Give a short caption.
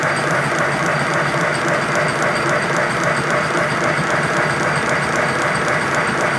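5-inch gauge live-steam model of the 'Lion' locomotive running fast on the bench: rapid, even exhaust beats over a steady hiss.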